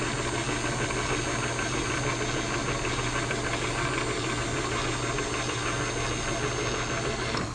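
Lagun milling machine's table power feed traversing the table, a steady electric hum with a machine whir over it. The sound drops away about seven seconds in, and a single click comes at the very end.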